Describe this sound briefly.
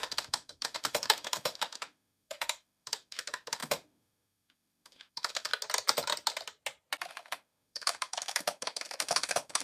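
Typing on an Accto B303 retro typewriter-style keyboard with round keycaps.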